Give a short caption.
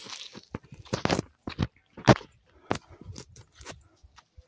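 Footsteps on dry ground and vegetation.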